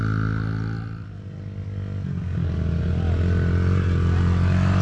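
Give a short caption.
Mini dirt bike engines revving hard.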